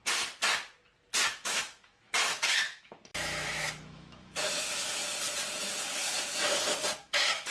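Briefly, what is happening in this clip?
Wood being sanded by hand in quick, hard rubbing strokes. There are two runs of strokes.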